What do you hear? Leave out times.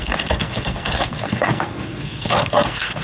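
A metal blade shaving a dried cake of cleaning paste. It gives repeated short, dry scraping strokes at uneven intervals as thin flakes break off the cake.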